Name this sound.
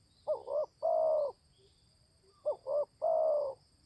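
dove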